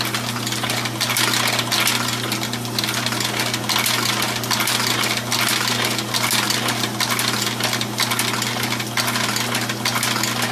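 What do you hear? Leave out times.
American Straight Needle industrial sewing machine stitching a leather boot top: a steady motor hum with irregular clicks and knocks from the needle mechanism.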